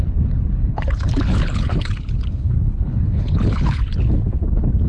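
Legs wading through shallow muddy water, with two spells of splashing, about a second in and again about three and a half seconds in, over a heavy low rumble of wind on the microphone.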